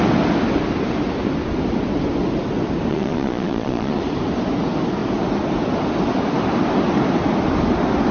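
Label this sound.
ocean waves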